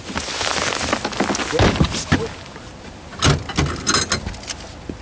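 Thumps and knocks of hurried footsteps and gear on an aluminium boat deck, the loudest about two seconds in, over a rustling hiss for the first two seconds, as an angler rushes to a rod with a fish on.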